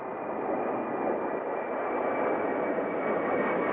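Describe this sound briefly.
Formation of MiG-29 and Su-27 jet fighters flying past.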